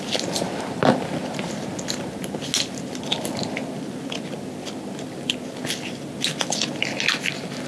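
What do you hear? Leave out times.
Latex-gloved hands handling a small plastic specimen tube with a blue cap and a swab close to the microphone: irregular small clicks, taps and crackles.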